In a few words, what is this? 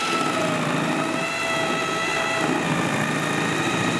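hammer drill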